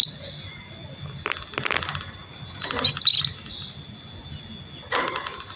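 Female canary giving short, high contact calls: two chirps about three seconds apart, each sliding down in pitch and followed by a softer note, with a few dry clicks between them.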